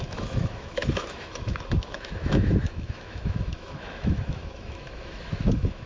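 Wind buffeting the chest-mounted action camera's microphone as the road bike rolls along, in uneven low gusts, with a few light ticks.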